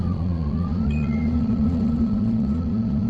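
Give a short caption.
Steady low cabin rumble of an Airbus A350-1000 airliner in descent, seat over the wing.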